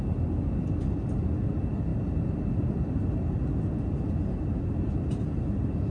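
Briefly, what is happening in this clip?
Steady low rumble of an Airbus A319's engines and rushing airflow heard from inside the passenger cabin during the descent.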